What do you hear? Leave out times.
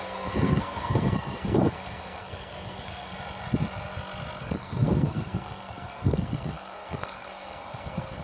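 Motor of a radio-controlled model boat running steadily, a faint whine that swells as the boat passes close and fades as it moves away. Irregular low rumbles.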